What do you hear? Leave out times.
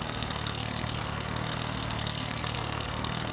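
Tractor engine running steadily.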